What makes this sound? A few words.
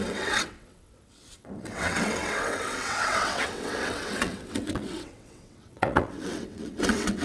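hand plane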